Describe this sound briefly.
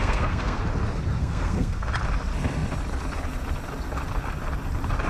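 Mountain bike ridden downhill on a dirt trail: tyres rushing over the dirt with scattered clicks and rattles from the bike, under heavy wind rumble on the camera microphone.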